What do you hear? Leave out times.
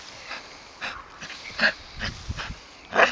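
American Staffordshire terrier hanging by its jaws from a dry tree branch and tugging at it, making dog sounds as it strains. The shaken branches rattle and rustle in many short scratchy strokes.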